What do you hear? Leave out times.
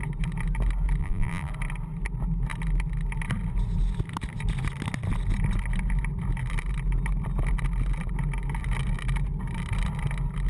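Tufftrail dog scooter rolling fast behind a pulling dog: a loud, steady low rumble from the tyres and wind buffeting the handlebar-mounted microphone, with frequent small rattles and clicks from the frame.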